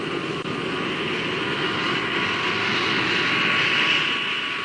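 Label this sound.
wind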